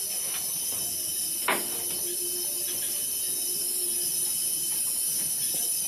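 Steady high-pitched drone of night insects. One sharp knock comes a little under one and a half seconds in.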